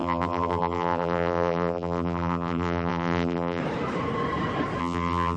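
Roller coaster train running on its track through a dark tunnel: a steady loud rumble of wheels on rail, with a thin high squeal that comes in near the start and again for the last couple of seconds.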